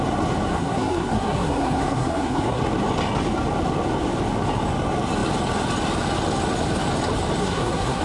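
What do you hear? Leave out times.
Motorised rail trolley (draisine) running along a narrow-gauge track: steady engine and wheel-on-rail noise.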